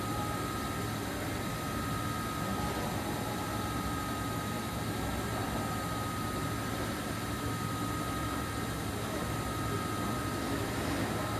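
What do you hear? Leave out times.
Mikron UCP 800 Duro 5-axis machining center running with its rotary table turning slowly: a steady machine hum with a constant high whine and a low drone, unchanging throughout.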